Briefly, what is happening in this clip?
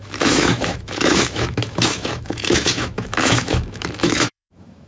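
Hands squeezing, pressing and poking slime: a dense run of sticky squelches with sharp crackles and pops of trapped air.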